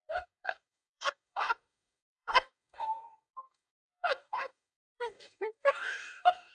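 A woman laughing hard in short, separate bursts, breaking into a longer outburst about five and a half seconds in.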